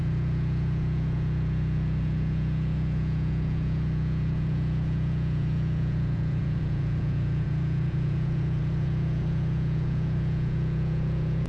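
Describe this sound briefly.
Harley-Davidson V-twin engine running steadily on the move.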